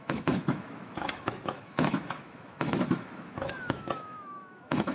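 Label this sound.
fireworks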